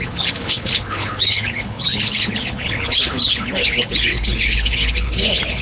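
Many birds chirping and squawking at once, quick overlapping high calls with no pause, with a low rumble joining in about four seconds in.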